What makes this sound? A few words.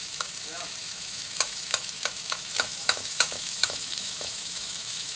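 frying food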